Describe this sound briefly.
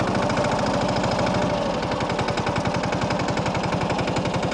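Mahindra Yuvraj 215 NXT compact tractor's single-cylinder diesel engine running under load in first gear, with a rapid, even knocking beat from its firing strokes.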